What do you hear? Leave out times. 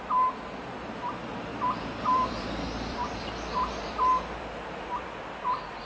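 Oriental scops owl singing.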